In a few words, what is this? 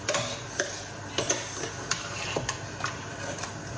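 spoon and pot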